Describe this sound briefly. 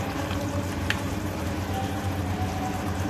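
Tomato masala simmering in a clay handi, with a steady low hum underneath.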